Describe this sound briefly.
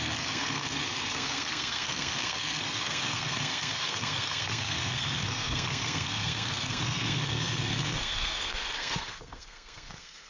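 A few heavy wooden thunks as lumber is handled.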